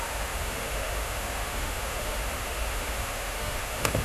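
Steady hiss and low hum of a microphone's background noise, with a single sharp click at the very end.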